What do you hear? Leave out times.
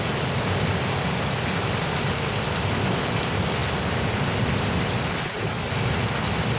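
Heavy thunderstorm rain pouring steadily, with strong wind gusting over the microphone as a low rumble.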